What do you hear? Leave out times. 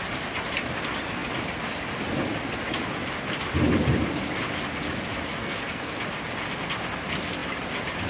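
Steady rain falling and pattering on surfaces, with many fine drop ticks.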